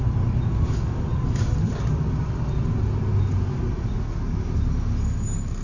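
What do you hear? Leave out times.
Bus engine running with a steady low rumble, heard from inside the passenger saloon as the bus moves slowly, with scattered rattles and clicks from the body.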